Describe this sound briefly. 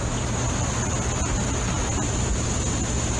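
Steady, high-pitched chorus of insects in the woods.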